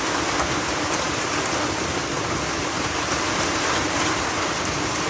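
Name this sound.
hailstorm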